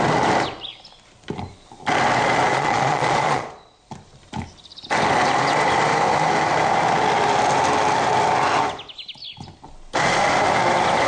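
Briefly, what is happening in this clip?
Kenwood stick blender running in short bursts in its plastic beaker, grinding raisins into milk: two brief runs.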